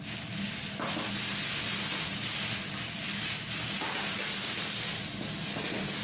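Crinkly rustling of shopping bags and packaged items being handled, with a few light knocks.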